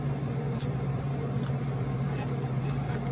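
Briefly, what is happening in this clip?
Steady low hum of room machinery, such as ventilation or an appliance motor. Over it come a few sharp clicks and taps as a laptop power adapter and its cord are handled.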